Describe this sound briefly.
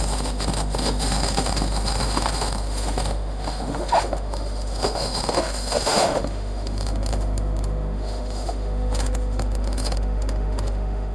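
Headphone packaging of plastic wrapping and a cardboard box handled and crinkled close to the microphone.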